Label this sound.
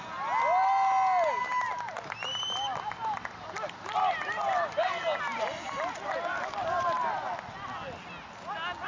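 shouting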